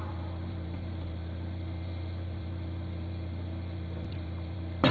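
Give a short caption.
A steady low electrical hum.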